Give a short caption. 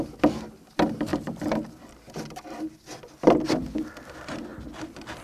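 Moss and dry twigs being handled and laid on a shelter roof by hand: irregular rustling and crackling with occasional light knocks.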